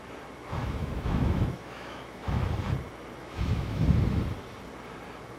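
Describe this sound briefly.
Breath blown in five separate puffs into an Arcano ARC-MICAM shotgun microphone covered by a furry dead-cat windscreen, simulating strong wind.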